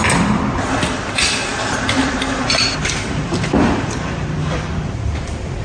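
Several sharp clinks and knocks of hard objects being handled, over a faint steady hum; the loudest come about a second in and just before three and a half seconds in.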